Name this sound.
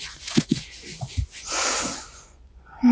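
bedding rustle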